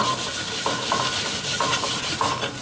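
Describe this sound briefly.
A rag damp with brake cleaner rubbing and squeaking against the bare metal of a Briggs & Stratton 3.5 hp flathead engine's cylinder deck, scrubbing off carbon.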